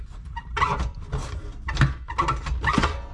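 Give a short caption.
Pry bar levering the tight crankcase cover off a Briggs & Stratton 550EX engine, whose bent crankshaft is binding it: irregular metal scraping, knocks and short squeaks as the cover is worked loose.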